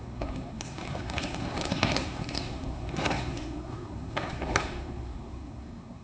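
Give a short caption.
Scattered light clicks and taps of plastic toy letters being handled and pressed into a plastic alphabet case, with some rustling of the plastic bag the letters are kept in.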